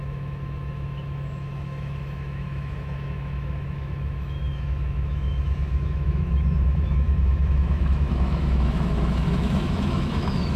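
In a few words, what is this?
engine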